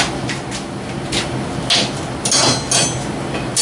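Handling noise: a string of light knocks and clinks as objects are picked up and set down, with a quick cluster of clicks about two and a half seconds in and one more sharp click near the end.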